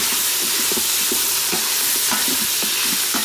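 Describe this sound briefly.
Bone-in beef pieces and browned onions frying in hot oil in an Instant Pot's stainless steel inner pot on sauté mode: a loud, steady sizzle with frequent small pops and crackles.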